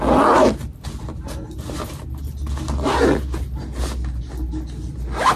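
Zipper on a fabric packing organizer being pulled shut over packed clothes in three short pulls, the first the loudest.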